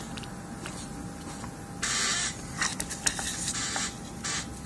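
Short bursts of scraping and rustling, with a few clicks, as a power supply circuit board is handled and shifted on a wooden workbench, over a steady low background hum.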